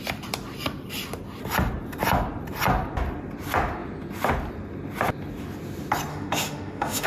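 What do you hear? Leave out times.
Knife chopping raw potato on a wooden cutting board.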